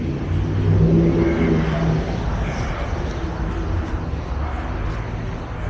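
Street traffic: a car engine running close by, loudest about a second in, over a steady hum of city street noise.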